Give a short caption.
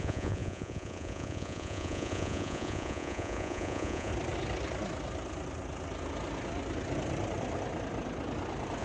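Nissan FE6 six-cylinder diesel truck engine running just after starting on fresh oil.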